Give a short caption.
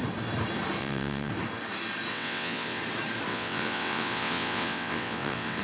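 Freight cars of a passing freight train rolling by close up: steady rumble and clatter of steel wheels on the rails.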